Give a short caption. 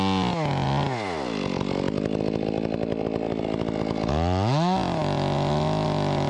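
Large gas chainsaw cutting into a redwood trunk.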